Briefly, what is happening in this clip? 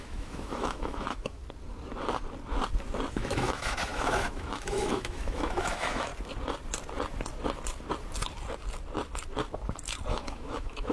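A person biting and chewing shaved ice coated in milk powder, with dense crunching and crackling that keeps going without pause.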